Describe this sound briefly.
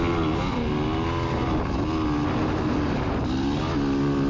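Dirt bike engine running under load.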